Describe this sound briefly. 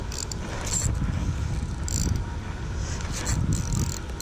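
Spinning reel being cranked while jigging, its gears whirring in short spells, over a steady low rumble.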